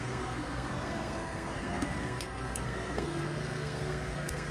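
Steady drone of a fishing boat's engine and deck machinery with a low hum, broken by a few short sharp clicks and knocks.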